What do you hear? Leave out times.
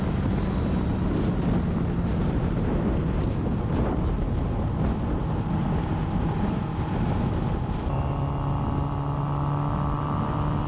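Motorcycle engine running at road speed under heavy wind rush on the microphone.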